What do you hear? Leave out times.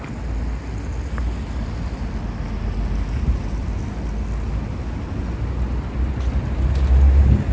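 Steady road traffic on a busy multi-lane city street: cars and buses passing as a continuous rumble.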